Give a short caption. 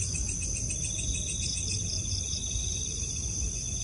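Night insect chorus: a steady high-pitched ringing.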